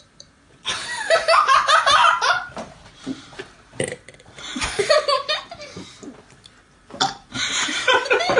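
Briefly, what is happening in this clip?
A five-year-old child burping on purpose, over and over.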